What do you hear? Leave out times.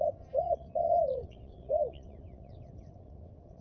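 Spotted dove cooing in short phrases of two to four coos.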